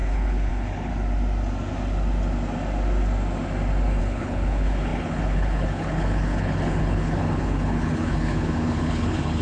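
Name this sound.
road roller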